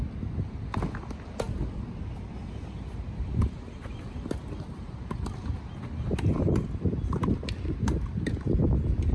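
Tennis rally: a tennis ball struck back and forth by racquets, making sharp pops at irregular intervals, with ball bounces in between.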